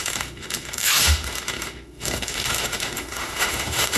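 Thin clear plastic bag crinkling and rustling as it is handled and pulled off a boxed kit, with a louder crackle about a second in and a brief pause near the middle.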